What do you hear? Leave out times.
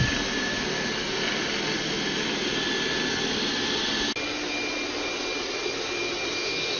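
Xiaomi Robot Vacuum X10+ robot vacuum running on a wooden floor: a steady motor hiss with a thin whine on top.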